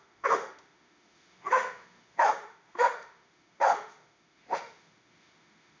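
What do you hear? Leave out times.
A dog barking at another dog to invite it to play.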